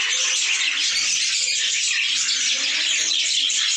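A flock of caged budgerigars chattering continuously, a dense mass of small chirps and warbles.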